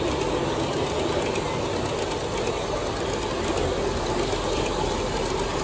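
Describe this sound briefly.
Large-scale model freight cars rolling past on garden-railroad track.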